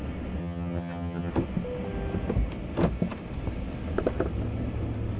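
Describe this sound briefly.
Vehicle running, a steady low rumble with scattered clicks and knocks over it.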